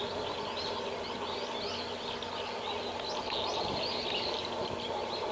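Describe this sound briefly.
Many small birds chattering and chirping continuously, with a low steady hum underneath and a few sharp clicks scattered through.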